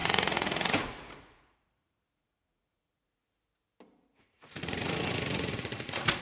hosingen, centre d'intervention, signals and alarm sounds - hosingen, centre dintervention, blinds
This is the sound of the opening and closing of the blinds of the fire truck. They need to be opened to inspect the stored tools before the truck leaves to an operation.
Hosingen, Einsatzzentrum, Rollos
Das ist das Geräusch vom Öffnen und Schließen der Rollos des Feuerwehrwagens. Sie müssen geöffnet werden, um die geladenen Werkzeuge zu überprüfen, ehe der Wagen zu einem Einsatz fährt.
Hosingen, centre d'intervention, roulants
Ceci est le bruit de l’ouverture et de la fermeture des volets roulants sur le camion de pompiers. Ils doivent être ouverts afin d’inspecter les outils stockés avant que le camion ne parte en opération.
13 September 2011, ~12:00